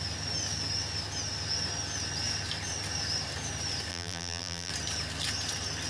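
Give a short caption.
A flock of caged laying quail chirping together: a dense, unbroken chatter of many short high chirps, over a steady low hum.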